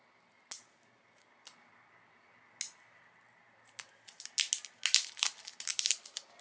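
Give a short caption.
Thin plastic film crinkling and tearing as it is picked and peeled off an Apple Pencil 2 with the fingertips.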